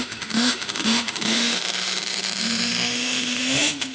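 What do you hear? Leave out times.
Small dirt bike engine revving up and down as it is ridden, its pitch rising and falling with the throttle.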